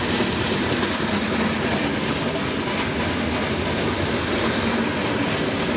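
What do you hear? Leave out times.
Freight cars of a mixed freight train rolling past close by: a steady rumble and clatter of steel wheels on the rails.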